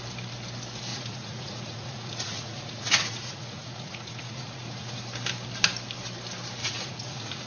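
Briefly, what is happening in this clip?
Breaded fish fillet frying in a skillet of hot oil: a steady sizzle with a few sharp pops scattered through it.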